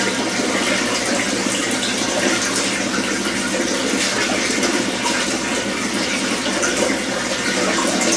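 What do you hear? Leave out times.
Water running in a steady rush, from an aquarium water change.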